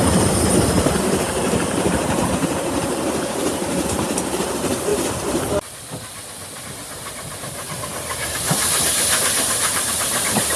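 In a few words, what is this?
steam train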